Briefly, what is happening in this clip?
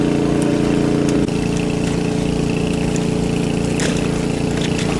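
Engine of the crane hoisting a basket of live fish, running steadily.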